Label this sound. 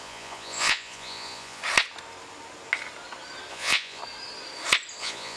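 knife chopping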